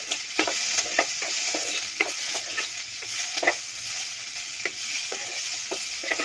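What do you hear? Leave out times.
Ginger frying in a little hot, smoking oil in a pot, sizzling steadily while a spoon stirs it, with frequent short scrapes and taps of the spoon against the pot.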